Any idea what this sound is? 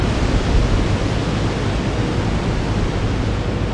Soundscapes > Other
Puerto ventanas mar y termoelectricas
360 degrees soundscape of Puerto Ventanas, next to the sea with a thermoelectric plant.
america, Chile, field, Machinery, recording, Sea, south, Valparaiso